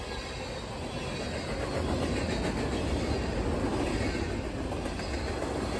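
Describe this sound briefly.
Freight cars of a long mixed train (boxcars, tank cars, autoracks) rolling past close by: steady rumble of steel wheels on the rails with rhythmic clacking over rail joints, swelling and easing as different cars pass, and faint high-pitched wheel squeal at times.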